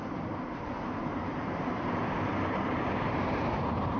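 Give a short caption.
A vehicle passing close by.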